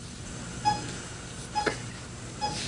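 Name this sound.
heart monitor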